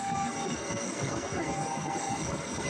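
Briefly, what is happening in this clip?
Passenger train coaches rolling past close by: a steady rumble and clatter of wheels on rail. Short, high wheel squeals come at intervals, as the train runs through a curve.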